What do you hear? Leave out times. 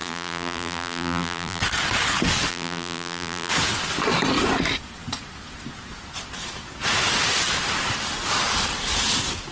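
Black plastic sheet crinkling and rustling as it is pulled off a tray of soil mix and bunched up, in irregular bursts with a few sharp crackles.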